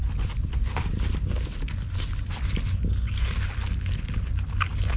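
Cats eating cat food right at the microphone: rapid, irregular chewing and licking clicks over a steady low rumble.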